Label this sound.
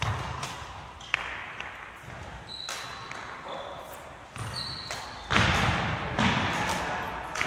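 badminton racket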